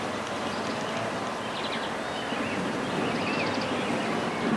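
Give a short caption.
Outdoor garden ambience.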